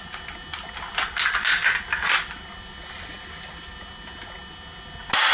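A gun being handled, with a run of quick mechanical clicks, then a single sharp shot near the end.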